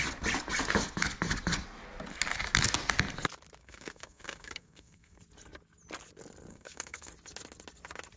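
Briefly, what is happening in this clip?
Squeegee scraping across 3M Shadow Black Camo vinyl wrap film as it is pressed down onto a car hood, a scratchy, crinkling sound.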